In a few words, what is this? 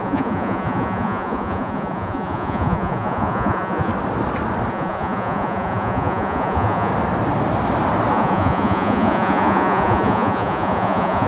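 traffic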